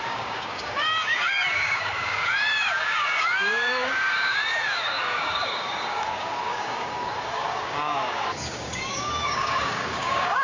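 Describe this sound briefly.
Basketball in play on a hardwood court: sneakers squeaking in many short, arched chirps, the ball bouncing, and the gym crowd's chatter beneath.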